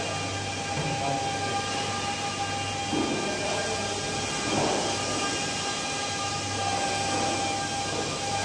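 Handheld car polishing machines running steadily against the paintwork: a constant motor whine over a low hum.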